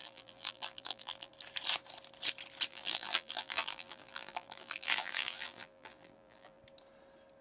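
A foil hockey card pack wrapper being torn open and crinkled by hand, a fast crackling rustle that stops about five and a half seconds in.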